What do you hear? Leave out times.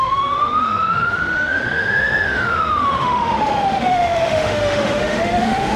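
An emergency vehicle siren wailing.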